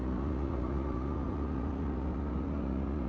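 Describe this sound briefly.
ATV engine running under way, its pitch rising and falling gently with the throttle.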